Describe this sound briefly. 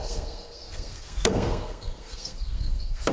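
A mallet pounding on the timber beams of a hanok frame, driving the joinery home.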